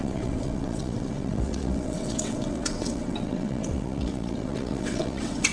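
A soft, cheese-filled stuffed biscuit being pulled apart by hand and bitten into, with faint squishing and chewing. A short sharp click comes near the end.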